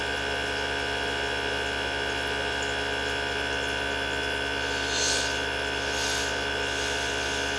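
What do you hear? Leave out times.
Mini benchtop centrifuge running at a steady speed: an even electric motor hum and whine made of several constant tones.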